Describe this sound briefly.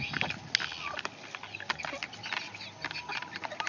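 Young chickens feeding from plastic plates: many quick, irregular clicks of beaks pecking on plastic, with high peeping calls and soft low clucking.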